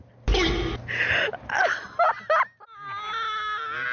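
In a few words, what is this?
woman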